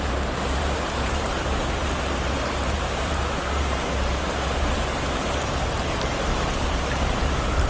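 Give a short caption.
Shallow, rocky river running over stones: a steady rush of water.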